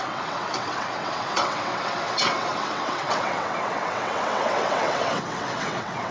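A Tosa Electric Railway streetcar rolling slowly over the tracks, its wheels giving two sharp clanks over rail joints or points in quick succession, then a fainter one, over a steady running noise that swells and cuts off near the end.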